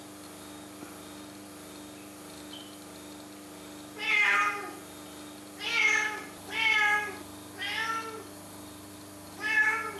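Domestic cat meowing five times, with pitch rising then falling in each call; the first call is the longest and the fourth the softest.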